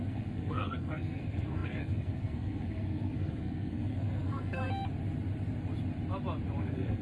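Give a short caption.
Engine running steadily, heard from inside a vehicle cab.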